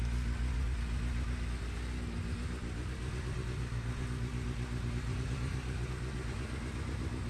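Suzuki Hayabusa GSX1300R's inline-four engine idling steadily.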